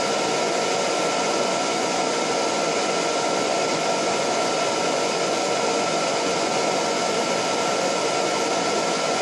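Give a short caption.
Degritter ultrasonic record cleaning machine in its drying cycle, its fans blowing air over the record at their maximum setting: a loud, steady rush of air with a steady high whine on top, about 70 dB, the loudest stage of the machine's cycle.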